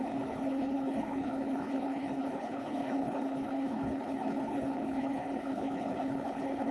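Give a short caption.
Lampworking torch flame burning steadily: an unchanging rushing drone with a steady low hum running through it.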